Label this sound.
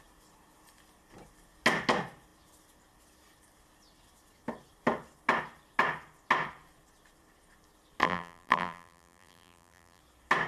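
mallet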